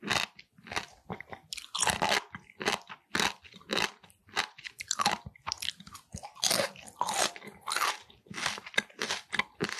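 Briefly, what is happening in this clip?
Close-miked chewing of raw Styela plicata sea squirts: a dense run of wet, crunchy bites and chews, with louder bursts several times as fresh pieces are bitten.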